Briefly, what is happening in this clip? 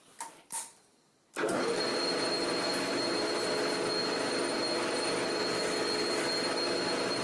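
A few light clicks.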